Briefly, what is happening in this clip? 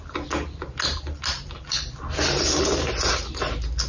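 Eating sounds of a person chewing chicken thigh meat: a dense run of sharp wet clicks and lip smacks, with a few longer, louder stretches of chewing.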